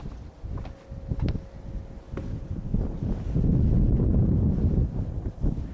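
Wind buffeting the microphone with a low rumble that swells loudest in the second half, with a few light knocks early on.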